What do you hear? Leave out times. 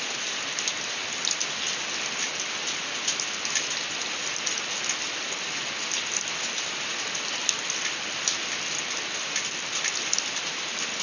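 Steady rain falling on a wet concrete drainage ditch and the grass beside it: an even hiss dotted with many small, sharp drop splashes.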